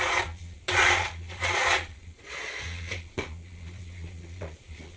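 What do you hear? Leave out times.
Steel trowel scraping and knocking as tile mortar is scooped from a bucket and spread across the back of a floor tile.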